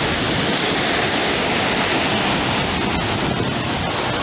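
Ocean surf washing onto a sandy beach: a steady rushing hiss, with wind blowing on the microphone.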